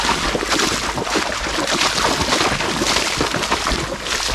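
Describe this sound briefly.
Horses' hooves splashing through shallow, muddy floodwater: a continuous, irregular sloshing of many quick strides.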